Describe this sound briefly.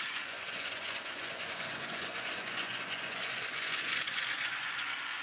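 Battery-powered knockoff Tomy-style Thomas toy train running on blue plastic track, its small motor and plastic gears whirring and rattling.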